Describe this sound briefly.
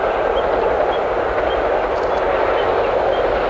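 Passenger train approaching across open country, its rumble growing steadily louder throughout as it draws nearer.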